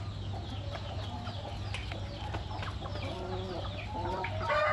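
Chickens clucking softly in a yard. A louder, fuller rooster call comes near the end.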